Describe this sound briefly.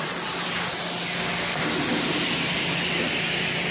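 Caterpillar 950H wheel loader's diesel engine idling steadily, a low even hum.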